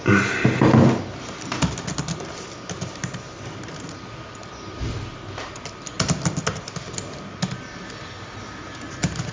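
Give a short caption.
Typing on a computer keyboard: uneven runs of key clicks as text is entered.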